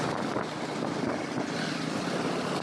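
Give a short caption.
Motorcycle engine running while riding along a rough dirt road, with wind buffeting the microphone.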